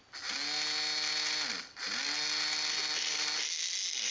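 Small K'Nex electric motor with its gear head cut off, whirring at speed as its pins are bridged by hand: it spins up about half a second in, slows almost to a stop just before the two-second mark, spins straight back up and runs until it cuts off abruptly near the end.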